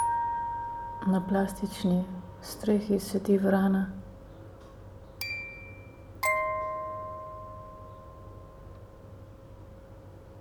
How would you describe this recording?
rainy sunday morning, na plastični strehi sedi vrana, deževno dopoldan, nedelja, september, posamezne kaplje dežja na pločevinasto polico, močan veter v krošjah dreves, na pločniku spodaj nekaj pešcev, nekateri so z dežniki, drugi brez, promet se pričenja gostit, moder dežnik in rdeč dežnik, nebo nad Berlinom, prekrito s sivo-modrimi oblaki, hitro potujejo z desne proti levi, iz zahoda proti vzhodu